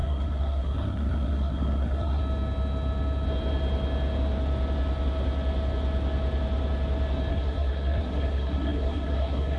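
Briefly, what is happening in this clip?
Helicopter cabin noise in level flight.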